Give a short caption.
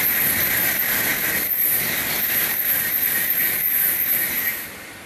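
A Tokaido Shinkansen bullet train going past at speed.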